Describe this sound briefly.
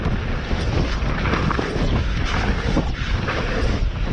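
Mountain bike descending a dry, rocky dirt trail: wind buffeting the microphone over the noise of the tyres on dirt and stones, with frequent sharp clattering knocks as the bike rattles over rocks and bumps.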